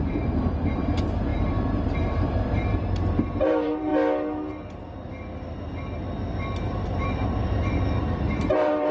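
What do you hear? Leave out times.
Diesel locomotive moving slowly past with a string of covered hoppers, its engine rumbling steadily and its bell ringing throughout.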